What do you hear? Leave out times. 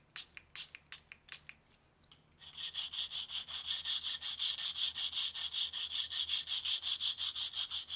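Fine-grit sandpaper rubbed by hand over a small brass lighter part with quick back-and-forth strokes. A few scattered strokes come first.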